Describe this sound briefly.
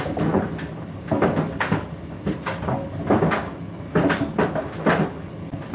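Indesit IDC8T3 8 kg condenser tumble dryer running.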